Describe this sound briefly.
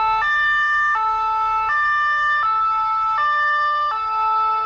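Fire engine sirens running together.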